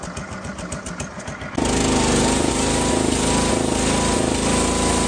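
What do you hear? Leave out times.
Home-built band sawmill's engine idling with a fast, even beat.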